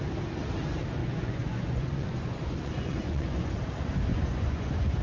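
Busy street traffic: vehicle engines running steadily.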